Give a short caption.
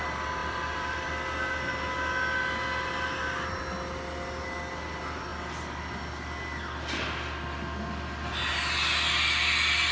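1998 Haas VF-3 vertical machining center running a program, its axis drives moving the table with a steady hum and whine, the travel smooth.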